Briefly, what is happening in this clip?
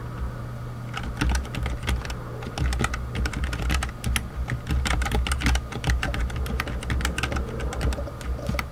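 Typing at a medium pace on a Keychron K3 low-profile keyboard fitted with freshly lubed red optical switches: a dense, continuous run of keystroke clicks.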